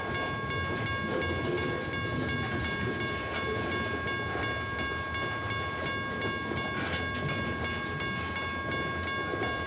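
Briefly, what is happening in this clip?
A freight train of covered hopper cars rolling past close by: a steady low rumble of wheels on rail with scattered clicks and clatter. Over it runs a steady high-pitched whine.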